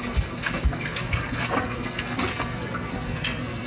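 A large stainless-steel stockpot of milk-and-roux sauce being stirred as it heats toward a boil: the liquid sloshes, with small irregular clicks and scrapes of the spoon against the pot. Two dull knocks come in the first second.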